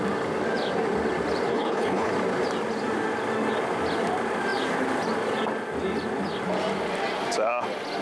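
Steady outdoor background noise with indistinct voices and a low hum. Short, high falling chirps come through about once a second.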